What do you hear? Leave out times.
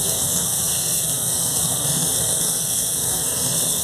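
Anest Iwata air spray gun hissing steadily as it sprays paint.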